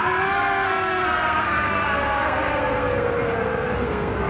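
A siren rising quickly in pitch for about a second, then slowly falling away until it fades near the end.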